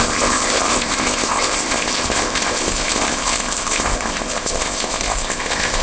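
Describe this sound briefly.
Hot potato cooking water pouring in a steady splashing stream from a tilted, lidded pot into a metal bowl as boiled potatoes are drained.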